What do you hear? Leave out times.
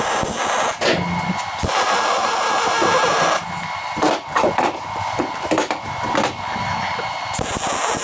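MIG welding with a Vulcan 215 welder on 3/16" mild steel.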